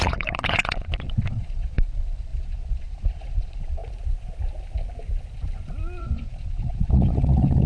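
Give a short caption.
Water around an underwater camera.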